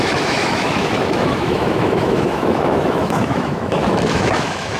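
Aerial firework shells bursting: two sharp bangs a little over a second apart, past the middle, over a steady background rush.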